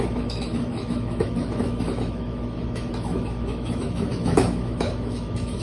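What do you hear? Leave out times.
A few light knocks and scrapes from hands handling things inside a cardboard box.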